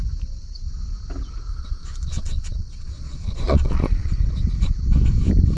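River ambience: a steady high buzz of insects from the banks over a low rumble, with a few light clicks and knocks scattered through.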